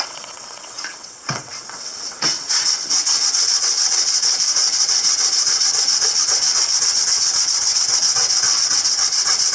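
A cloth scrubbed quickly back and forth over a solid pine panel, wiping away sticky label residue loosened with Goo Gone. It is a rapid, even rubbing that starts about two and a half seconds in, after a couple of faint knocks.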